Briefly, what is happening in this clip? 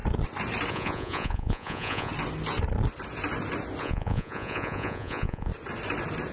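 Automatic face-mask ear-loop machine running.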